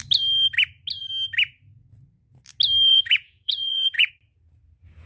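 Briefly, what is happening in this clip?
Caged prenjak, a rufous-headed tailorbird, singing its loud repetitive call: sharp notes that drop in pitch, given in quick pairs and threes, with short pauses between bursts.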